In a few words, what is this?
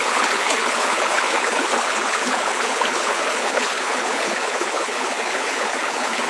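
stream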